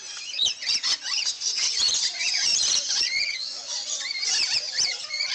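Rainbow lorikeets screeching during a fight: a dense, unbroken stream of shrill squawks and chatter, with short sharp clicks among the calls.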